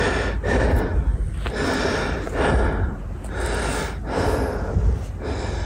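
A man breathing hard from exertion while pushing through dense brush, a breath roughly every second. A couple of dull thumps stand out, the louder one about three seconds in.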